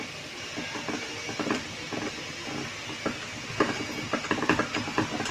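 Nozzle cap nut being spun by hand onto a Siemens Continental diesel injector body: faint, irregular light metallic clicks and ticks, more frequent from about one and a half seconds in, over a steady low hiss.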